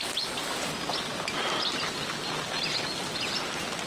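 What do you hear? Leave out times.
Small birds chirping in short high calls over a steady outdoor hiss.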